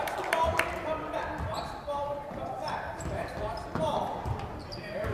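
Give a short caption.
A basketball bouncing on a hardwood gym floor during play: repeated sharp thuds, with voices of players and spectators echoing around the gym.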